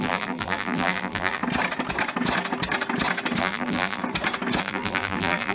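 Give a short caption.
Single-cylinder Lister stationary engine running steadily, with a fast, even beat.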